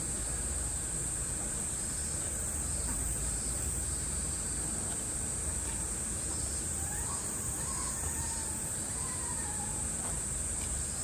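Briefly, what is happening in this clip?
Summer cicadas droning steadily in a high, shrill hiss.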